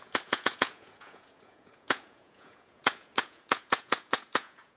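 Airsoft rifles firing rapid single shots, each a sharp crack: a quick string of about six in the first second, one more about two seconds in, then another string of about seven shots from three seconds in.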